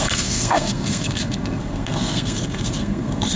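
A sheet of paper being folded and creased by hand: a few short crisp paper sounds in the first half, then light rustling.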